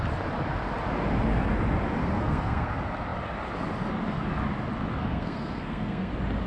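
Street traffic on a town road: a steady rush of car noise with a low rumble, swelling a little about one and a half seconds in.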